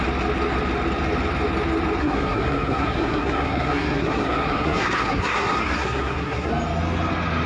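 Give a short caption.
Heavy diesel engine idling steadily.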